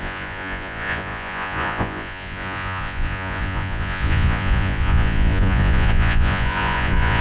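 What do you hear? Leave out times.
Skis and a rescue toboggan hissing and scraping over packed snow at speed.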